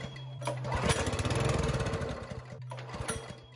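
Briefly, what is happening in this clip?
A pressure washer's small OHV gas engine being pull-started several times, turning over and sputtering briefly without settling into a steady run. This is the sign of an engine not getting fuel properly, which the owner traces to a clogged carburetor. A steady low hum runs underneath.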